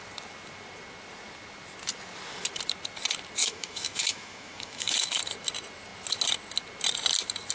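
Small plastic parts of a disassembled Astro Switch toy clicking and scraping as they are handled and worked loose by hand. Scattered clicks start about one and a half seconds in and come in clusters, the loudest about four and a half seconds in.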